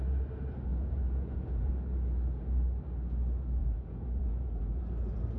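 A 1965 ASEA M28 tram running along the track, heard from inside the car: a steady, loud low rumble with a rushing running noise over it.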